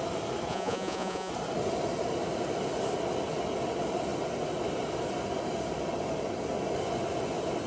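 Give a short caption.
Water at a rolling boil bubbling steadily in a pan over a gas burner.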